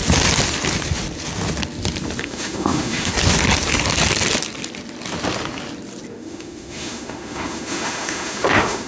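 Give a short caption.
Plastic packaging of mini marshmallows crinkling in several bursts as it is handled.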